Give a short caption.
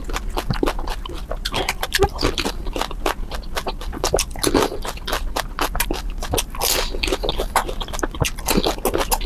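Close-miked crunching and chewing of pani puri (golgappa): crisp hollow puris filled with spiced water bitten and chewed, a steady run of sharp, irregular crunches.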